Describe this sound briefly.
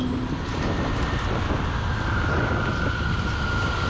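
Motorcycle riding along a rain-wet road: steady engine, tyre and wind noise.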